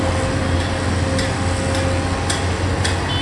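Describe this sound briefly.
Komatsu PC200 excavator's diesel engine running steadily as it digs.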